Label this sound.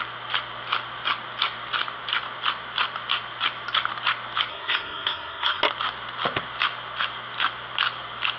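pepper mill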